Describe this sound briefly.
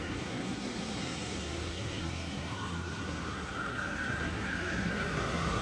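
Busy road traffic, with London double-decker buses, vans and cars passing close by, a steady mix of engine and tyre noise.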